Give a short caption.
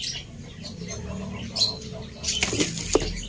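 Thin, dry split-bamboo slats clacking and scraping against each other as they are handled and sorted. The sounds come as scattered short clicks.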